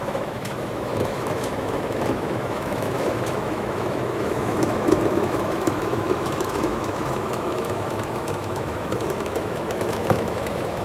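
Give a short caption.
Model train running on its track: a steady rolling hum of the motor and wheels, with quick small clicks as the wheels pass over rail joints and points.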